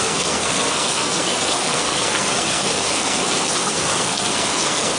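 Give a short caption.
Steady rain falling.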